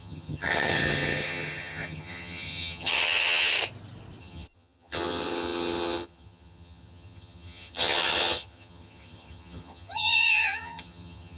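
A cat meowing once near the end, after four short hissing bursts.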